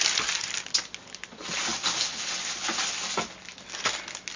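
Clear plastic packaging crinkling and rustling as it is handled, in irregular bursts with a few sharp clicks.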